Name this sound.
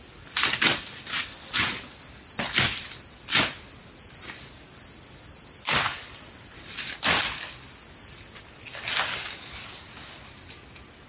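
machete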